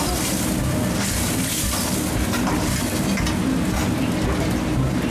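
Curry sauce frying and sizzling in a hot pan as it is stirred, with a dense steady hiss and scattered clicks and scrapes from the stirring utensil.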